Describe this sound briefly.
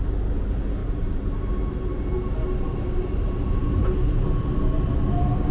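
Metro train running: a steady low rumble with a faint motor whine that rises slightly in pitch.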